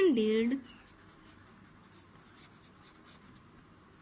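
A pencil writing on lined notebook paper: faint, short, irregular scratching strokes as words are written out.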